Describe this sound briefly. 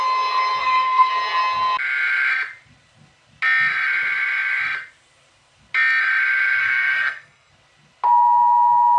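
Chilean earthquake emergency alert tones.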